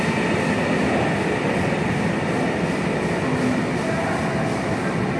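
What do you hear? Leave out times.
CR400AF high-speed electric multiple unit pulling out of the station and drawing away, a steady running noise that slowly fades.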